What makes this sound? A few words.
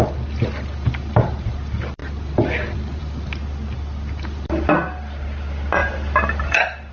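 kitchenware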